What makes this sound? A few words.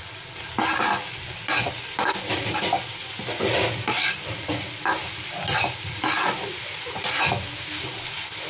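stirring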